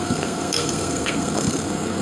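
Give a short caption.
A small cat toy ball knocked about on a wooden parquet floor by a playing kitten.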